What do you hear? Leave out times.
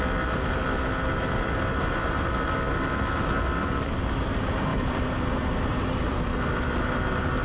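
Yamaha R15 V4's single-cylinder engine running at a steady cruise while riding, its note holding nearly even pitch with a few brief dips, over heavy low wind and road rumble.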